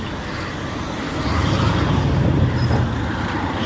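Road traffic with a car engine that grows louder about one and a half seconds in, over steady road noise.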